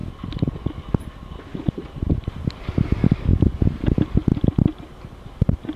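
Mouth noises of someone holding and working a mouthful of dry ground cinnamon: irregular soft clicks, smacks and swallowing sounds, with no words.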